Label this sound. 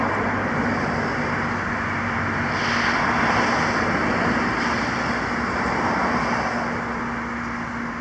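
car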